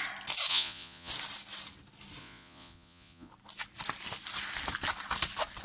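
Plastic wrapping crinkling and rustling as a diamond painting canvas in its clear plastic sleeve is pulled out and handled, in irregular bursts with a quieter stretch in the middle.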